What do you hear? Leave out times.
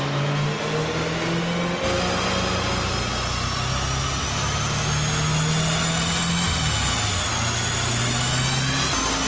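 A 2008 BMW M3's V8 engine through an Akrapovic titanium exhaust, revved up and down over and over.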